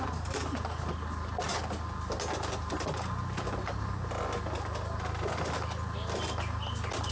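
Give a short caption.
Footsteps on a bamboo-slat walkway, with irregular light knocks and clacks of the slats underfoot, over a steady low hum.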